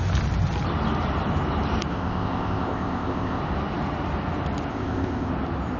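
Steady hum of distant city traffic, with a few light clicks about half a second in.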